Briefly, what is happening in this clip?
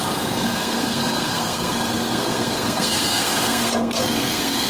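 Hafco TM-1740G centre lathe running and cutting an external thread on a high-tensile steel bar, a steady machine drone with the hiss and scrape of the tool in the metal. A few sharp clicks and knocks come first, before the cutting noise builds.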